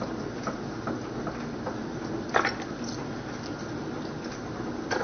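Thin vinegar-and-spice marinade dribbling and dripping from a shaken bottle onto chicken and vegetable kabobs in a glass baking dish, faint, with a few soft ticks.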